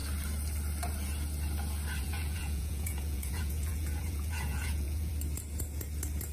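Wire whisk beating a runny curd-and-flour mixture in a stainless-steel bowl, its wires clicking against the metal in a quick run of about five ticks a second near the end, with a few single ticks before. Underneath, a steady sizzle from spices frying in ghee and a low steady hum.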